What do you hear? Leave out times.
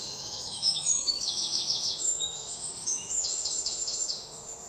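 Birds chirping and singing, many high-pitched phrases of fast, rapid trills coming one after another, over a soft steady background hiss.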